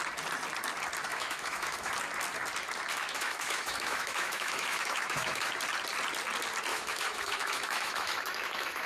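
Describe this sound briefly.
A roomful of people applauding: many hands clapping in a dense, steady ovation.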